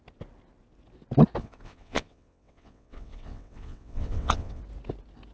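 Hand tool working rusted cable-grip screws out of an old soldering gun's plastic handle: small scattered clicks and scrapes, with a louder knock about a second in and sharp clicks near two and a half and nearly four and a half seconds in.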